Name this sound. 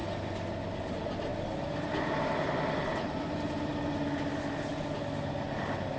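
bus engine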